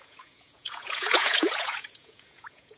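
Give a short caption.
Shallow marsh water splashing and trickling around a green folding mesh fish trap as it is handled, with small drips throughout.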